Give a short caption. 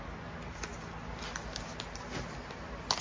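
Clear plastic packaging crinkling in the hands.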